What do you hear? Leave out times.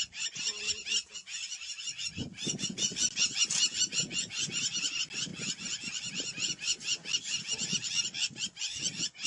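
A dense, continuous chatter of rapid high-pitched animal calls.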